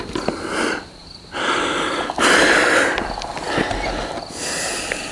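A person breathing hard close to the microphone: about five noisy breaths in and out, roughly one a second.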